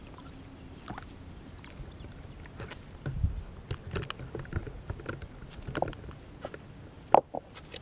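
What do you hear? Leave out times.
Footsteps scrambling over loose shoreline rocks.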